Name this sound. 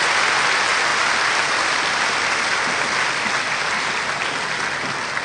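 audience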